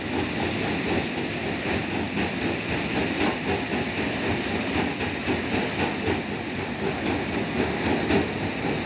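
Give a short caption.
Hitachi Zaxis 210F hydraulic excavator running steadily as it digs and swings, its engine noise mixed with a continuous rattling clatter.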